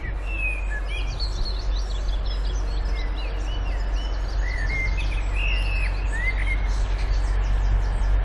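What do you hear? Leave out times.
Birds chirping and singing lineside over a low rumble that slowly grows louder as a Grand Central Class 180 Adelante diesel multiple unit approaches.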